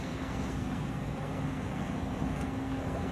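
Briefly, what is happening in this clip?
Steady drone of a ship's engine with a few even, held tones, over a haze of wind on the microphone and water.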